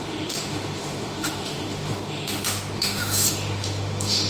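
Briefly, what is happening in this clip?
Metal spoon clinking and scraping against a stainless steel bowl and a plate in irregular clusters of sharp clinks, over a steady low hum.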